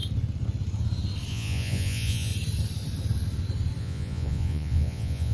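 Motorcycle riding along at speed, heard from the rider's own camera: a steady low rumble of engine and road, with a brief hiss that swells and fades about one and a half to two and a half seconds in.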